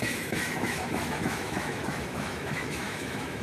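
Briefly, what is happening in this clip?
Heavy freight train of open gondola wagons rolling past close by: a steady rumble of steel wheels on rail with a repeating clatter as the wheelsets pass over the rail joints.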